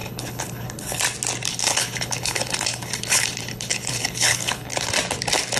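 Foil Pokémon TCG Obsidian Flames booster pack being torn open and crinkled by hand: dense, irregular crackling and rustling of the metallic wrapper.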